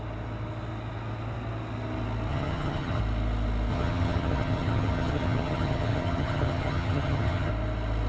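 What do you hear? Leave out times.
Caterpillar 312C L tracked excavator's diesel engine running steadily as its bucket digs a trench.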